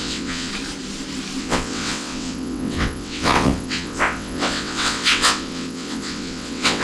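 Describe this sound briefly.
Handling noise from a neoprene case and its contents being packed. There are scattered knocks and rustles.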